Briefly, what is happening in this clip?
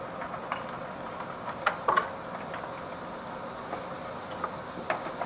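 Scattered clicks and knocks of gloved hands packing up and closing a small aluminium equipment case under a sink, over a steady machine hum.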